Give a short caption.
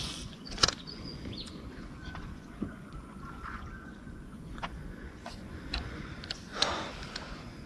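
Spinning reel being wound in on a soft-plastic retrieve: a faint steady winding and handling noise with scattered clicks and knocks.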